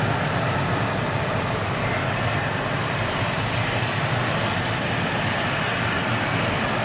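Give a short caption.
Jet engine noise from a Boeing 777-300 rolling out on a wet runway just after touchdown.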